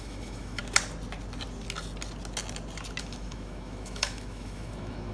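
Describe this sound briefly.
Sun conure chewing and tearing at the edge of a cardboard tube with its beak, shredding it as nest-building behaviour: scattered sharp crunches and clicks at irregular intervals.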